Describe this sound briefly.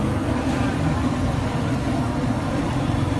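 Battered fish deep-frying in a large wok of hot oil, a steady sizzle, over a constant low rumble.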